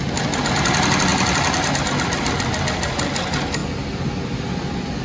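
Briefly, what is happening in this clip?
New-Tech GC-801 Wig post bed industrial sewing machine on a servo motor stitching through fabric.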